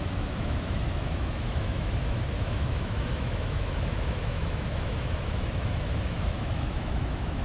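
Waterfall swollen by days of heavy rain, water pouring down with a loud, steady rush.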